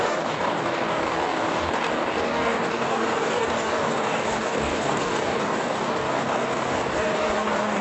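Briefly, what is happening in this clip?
Motorcycle engine running on the move, heard under heavy wind rush on the bike-mounted microphone.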